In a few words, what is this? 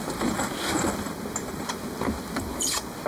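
ladder climbing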